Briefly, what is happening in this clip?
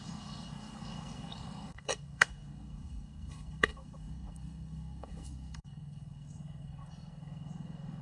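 Sharp taps and knocks against a metal wok on a charcoal stove.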